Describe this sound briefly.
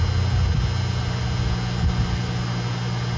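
A steady low electrical hum.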